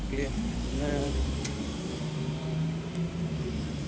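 Low, steady rumble of motor traffic on a street, with a few brief words from a voice in the first second or so.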